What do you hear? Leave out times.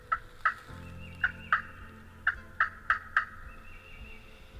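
Male wild turkey gobbling.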